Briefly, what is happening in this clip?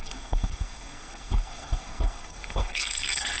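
A string of irregular dull thumps and knocks.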